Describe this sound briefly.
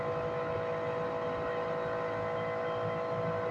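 Steady machine hum at a constant pitch.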